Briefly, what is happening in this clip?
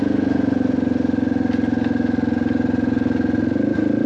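Dirt bike engine heard from on board while riding, its pitch climbing under throttle and dropping at gear changes several times.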